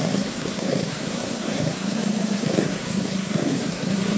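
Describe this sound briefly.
British shorthair kitten purring quietly close up.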